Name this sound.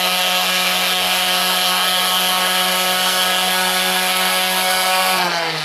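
orbital sander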